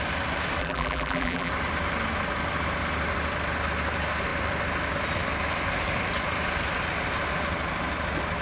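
Steady mechanical hum with a constant wash of noise, even in level throughout, like an engine running nearby.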